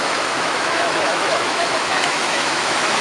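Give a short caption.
Shallow mountain river rushing steadily over a rocky bed and around boulders in small cascades.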